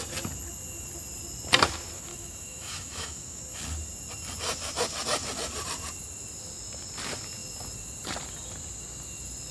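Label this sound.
bamboo poles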